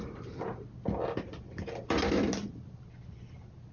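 Paper and cardstock pieces being handled on a craft table: short rustles and scrapes, with the loudest rustle about two seconds in.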